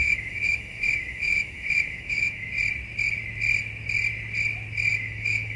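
Crickets chirping in an even rhythm, about two chirps a second, over a continuous high-pitched trill.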